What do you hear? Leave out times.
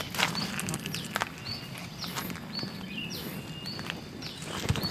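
Small birds chirping.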